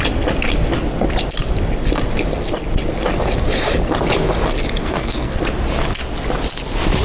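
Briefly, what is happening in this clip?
Close-miked chewing and biting of dumplings: a run of wet mouth clicks and smacks.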